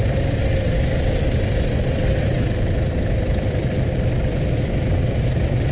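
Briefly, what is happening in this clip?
A steady, loud, low engine rumble, like a vehicle idling, with a faint steady tone above it.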